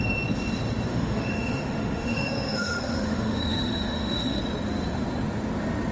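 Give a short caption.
A tram running on street track, with the low rumble of the car over the rails.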